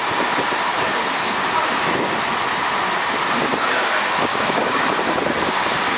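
Freight train wagons rolling past at speed. The steady rush and rumble of steel wheels on rails is broken by many small irregular clicks, with a faint steady whine above it.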